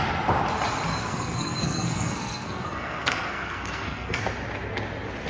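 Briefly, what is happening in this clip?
Ice hockey play in an arena rink: sharp knocks and clacks of sticks and puck against the ice and boards.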